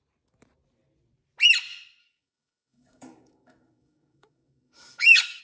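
Alexandrine parakeet giving two short, high-pitched screeches about three and a half seconds apart.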